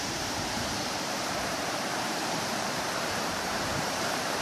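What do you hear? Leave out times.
River water rushing over rocks and stones in shallow rapids.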